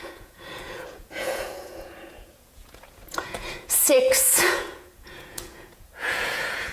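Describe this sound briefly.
A woman breathing hard during a fast interval exercise.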